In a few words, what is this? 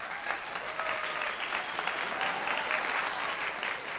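applause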